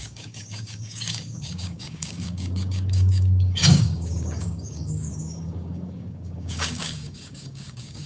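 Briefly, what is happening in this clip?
Aerosol spray can spraying in short hisses, with many light clicks and small rattles in between.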